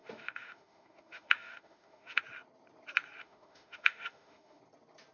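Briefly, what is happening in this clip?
Kitchen knife slicing a cucumber on a bamboo cutting board.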